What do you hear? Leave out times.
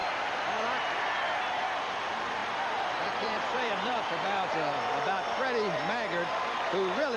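Large stadium crowd cheering through a long gain by the home team: a steady wall of voices with individual shouts standing out.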